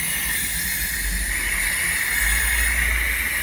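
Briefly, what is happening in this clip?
A long drag on an Origen genesis vape atomizer wicked with sheathed cable.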